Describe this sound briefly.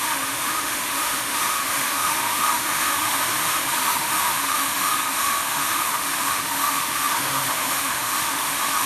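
Jonsen Sander SD300-WJS+3D wet deburring machine running, its planetary disk brush heads spinning over parts on the conveyor.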